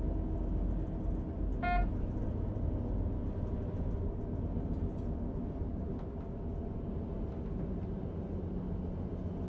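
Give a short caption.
Class 642 Desiro diesel railcar heard from its driver's cab while running along the line: a steady drone of engine and wheels on rails with a faint hum.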